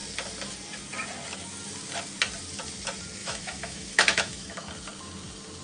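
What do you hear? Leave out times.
Sliced cabbage, onion, capsicum and tomato sizzling in a hot kadai on a gas burner while a metal spatula stirs them, scraping and knocking against the pan, with a few sharper clanks.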